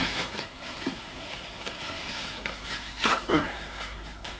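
Plastic wrapping rustling and crinkling as a tube bender is unpacked from its cardboard box. A brief louder sound with falling pitch comes about three and a half seconds in, as the bender's handle is taken out.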